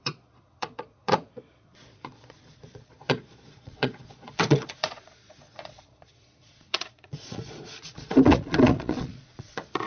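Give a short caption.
Screwdriver undoing screws in the plastic rear cover of an Inada massage chair's base, with scattered small clicks and ticks.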